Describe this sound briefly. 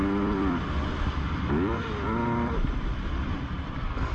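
Motocross bike engine revving up and down through the corners and straights, with wind rush on a helmet-mounted microphone.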